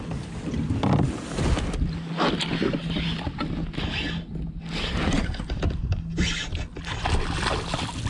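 Baitcasting reel being cranked as a small bass is reeled in to the kayak, with a few sharp clicks early on. Near the end the hooked fish splashes at the surface.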